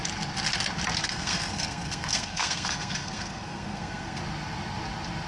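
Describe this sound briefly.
Plastic wrapping crinkling and crackling as a cardboard box of chocolates is unwrapped and opened.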